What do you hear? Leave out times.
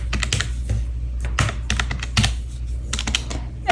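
Calculator keys being tapped in irregular runs of clicks as figures are re-added, over a faint steady low hum.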